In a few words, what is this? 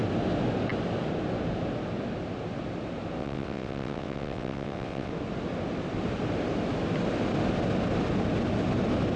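ocean surf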